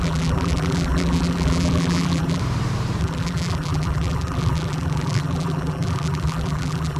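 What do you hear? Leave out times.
ATV engine running at a steady speed.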